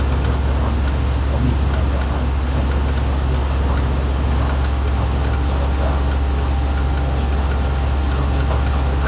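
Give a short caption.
Electrodynamic vibration test table running a random vibration test with a cardboard box on it: a steady, loud low hum with a constant hiss and faint irregular ticking over it.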